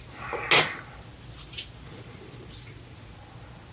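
Small handling noises at a painting bench: one sharp tap about a second in, then a few faint light ticks.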